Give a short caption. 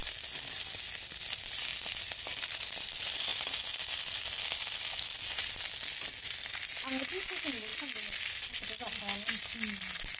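Food sizzling steadily as it fries in hot oil in a steel wok, with a few sharp clicks of a metal spatula against the pan.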